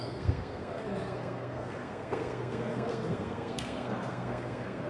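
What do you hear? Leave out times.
Echoing sports-hall ambience: many voices talking and calling at once, with scattered short sharp knocks from play on the courts and a low steady hum underneath.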